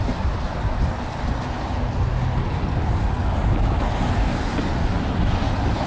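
Steady wind and tyre noise from a mountain bike riding fast down a wet, muddy dirt trail, with low buffeting on the microphone.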